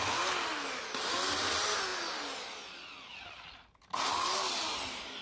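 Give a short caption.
Parkside 1400 W electric chainsaw cutting through branches in several short bursts, its motor pitch rising and falling with each one.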